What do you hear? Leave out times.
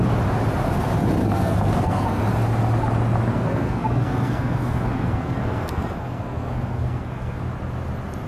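City street traffic: cars passing, with a steady low engine hum underneath.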